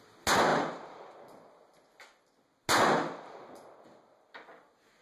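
Two 9mm pistol shots from a Heckler & Koch P7 PSP firing 115-grain Remington UMC rounds, about two and a half seconds apart, each with a short echoing tail. There are faint clicks between the shots.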